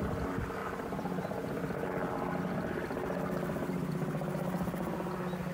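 A distant vehicle passing: a steady hum with a fast, even pulse, growing louder to a peak about two thirds of the way through and then easing off.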